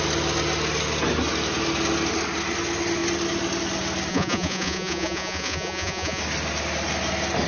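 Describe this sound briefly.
Schwing SP500 trailer concrete pump running under a pressure test: its engine and hydraulic pump run steadily.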